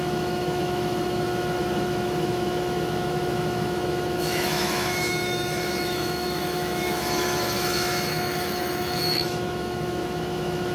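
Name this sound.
table saw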